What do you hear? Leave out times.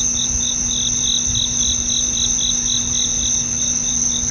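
Crickets and other insects calling together.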